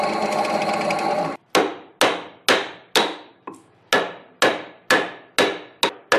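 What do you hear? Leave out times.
Woodworking tools at work: a power tool runs steadily.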